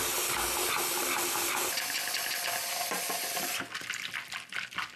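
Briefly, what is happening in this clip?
Hot water running from a tap into a container of small plastic toy figures, with scattered clicks and knocks.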